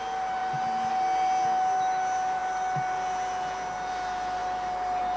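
Electric ducted fan of a 3D-printed RC seagull jet running in flight: a steady, even whine.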